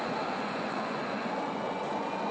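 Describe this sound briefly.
Tobu 500 series Revaty electric multiple unit moving slowly along the platform, a steady rumble of wheels on rail with a faint electric motor whine rising slowly in pitch as the train gathers speed.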